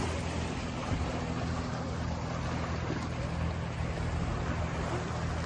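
A motor engine running steadily with a low, even hum, over a constant wash of wind and sea noise.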